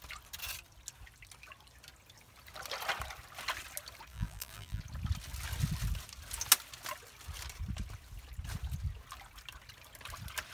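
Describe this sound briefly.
Muddy floodwater trickling and gurgling through a tangle of branches that is choking a drain. Now and then come splashes and knocks as sticks are moved in the water.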